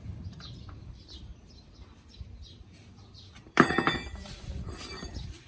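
A single sharp metallic clank about three and a half seconds in, ringing briefly as it fades: a steel hand tool striking the front wheel hub. Faint bird chirps in the background.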